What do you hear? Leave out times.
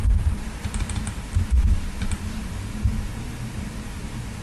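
Computer keyboard keys and mouse buttons clicking in several short clusters of quick taps, each with a soft low knock, as colour codes are pasted and typed into fields. A faint steady hum lies underneath.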